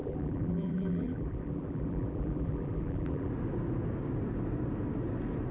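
Steady hum of tyres and engine heard from inside a moving car's cabin.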